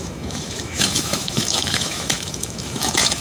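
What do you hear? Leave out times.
Sharp taps of a small hammer striking stone on gravelly quarry ground.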